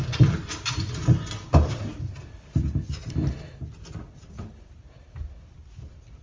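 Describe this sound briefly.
Clicks, knocks and rubbing from steel tape-measure elements and PVC pipe being handled on a plywood workbench.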